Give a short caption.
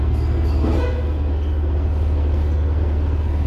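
A steady low workshop hum with some mechanical clatter.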